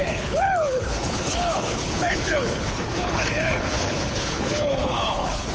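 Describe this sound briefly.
Wind rushing hard over the microphone of a rider on a fast-spinning Matterhorn fairground ride. Voices shout and whoop over it again and again, in short rising-and-falling cries.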